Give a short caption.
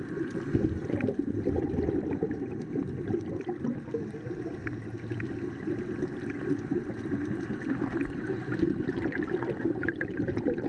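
Steady underwater gurgling and bubbling with many faint ticks: water noise and a scuba diver's exhaled regulator bubbles, heard underwater.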